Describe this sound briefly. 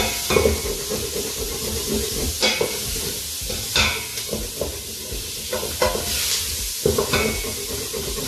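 Onions frying in oil in a stainless steel pot, sizzling steadily while a wooden spoon stirs them, scraping and knocking against the pot at irregular moments.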